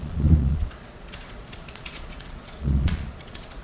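Typing on a computer keyboard: a scatter of quiet key clicks, with two duller low thumps, about half a second in and around three seconds in.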